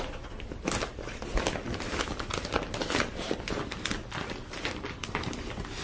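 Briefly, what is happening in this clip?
Black plastic bag being crinkled and rustled close to the microphone: a dense, irregular run of sharp crackles.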